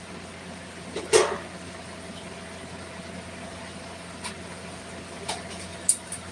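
Steel kitchen dishes and utensils being handled: one louder clank about a second in, then a few light clicks and taps near the end, over a steady low hum.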